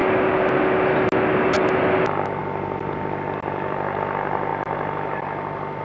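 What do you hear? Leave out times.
Steady loud noise from the Flying Scotsman, an LNER A3 Pacific steam locomotive, working through a rail yard.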